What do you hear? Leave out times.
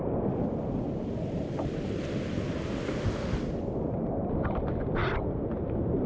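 Loud, steady rush of whitewater rapids on a creek in high flood, heard up close from a kayak, with small splashes throughout.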